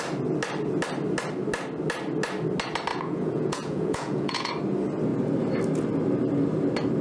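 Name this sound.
hammer on anvil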